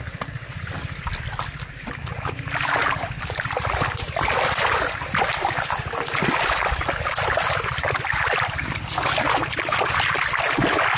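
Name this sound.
water splashing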